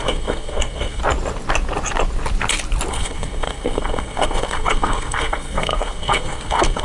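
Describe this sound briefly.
Close chewing and biting of a grilled short rib patty (tteok-galbi) with rice: a steady run of small mouth clicks and smacks.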